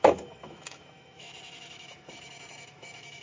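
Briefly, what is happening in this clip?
Electrofishing rig switched on in pulses.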